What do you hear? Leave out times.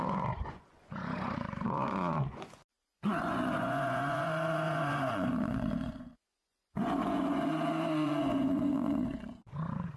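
Buffalo bellowing.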